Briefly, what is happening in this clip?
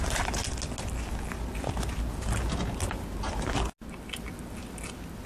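Prairie dog gnawing and chewing on a whole ear of corn in its husk: clusters of crunchy bites and crackles with quieter stretches between.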